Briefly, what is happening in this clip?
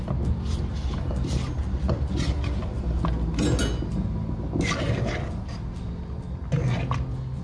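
Utensil clinking and knocking against an enamelled-steel cooking pot as lasagna sheets are put into the boiling water a few at a time, several separate knocks.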